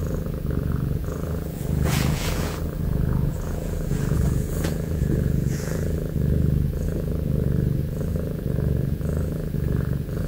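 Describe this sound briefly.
Domestic tabby-and-white cat purring steadily while being stroked on the head, the purr swelling and easing with each breath.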